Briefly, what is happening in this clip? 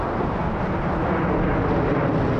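Jet airliner engines running at an airport, a loud steady rush and rumble.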